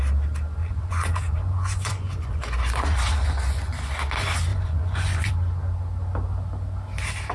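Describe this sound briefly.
Sticker-book pages rustling and flapping as they are leafed through, with small scattered ticks and rubs of paper. A steady low hum runs underneath.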